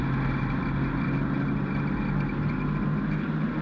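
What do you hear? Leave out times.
Mini stock race car's four-cylinder engine, heard loud from inside the cockpit at race pace.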